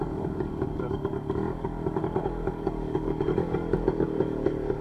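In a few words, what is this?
motorcycle engine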